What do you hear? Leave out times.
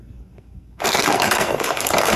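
Foil blind bag crinkling as it is torn open and handled to get the plush out. The crinkling comes in two spells.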